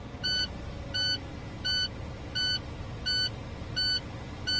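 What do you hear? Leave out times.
Truck diesel engine held at a fast idle of about 1,200 rpm to build air-brake pressure up to the governor cut-out, with a steady whine over the rumble.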